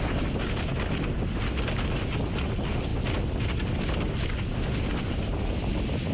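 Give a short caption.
Steady wind buffeting the camera microphone on a Nacra F15 catamaran under sail, with water rushing and hissing along the hulls.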